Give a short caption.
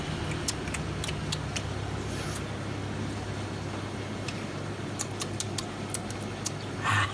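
Steady background hum of road traffic.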